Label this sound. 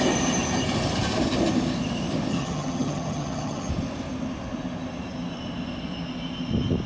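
train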